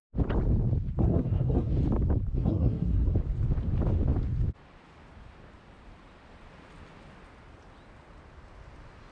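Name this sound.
wind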